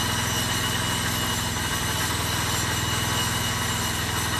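A heavy engine running steadily at idle, a low, even pulsing hum that does not change.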